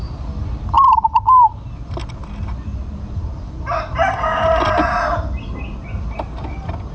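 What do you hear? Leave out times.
Crossbred zebra dove (perkutut) cooing close by in six short, loud phrases, each a quick double note.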